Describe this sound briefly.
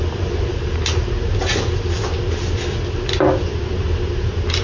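Small ball rolling and clicking against the walls of a wooden maze game under its acrylic cover as the board is tilted: faint scattered light clicks over a low steady hum.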